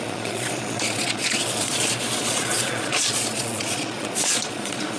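Paper stickers being leafed through by hand: faint rustling and flicking of paper, with a few louder swishes.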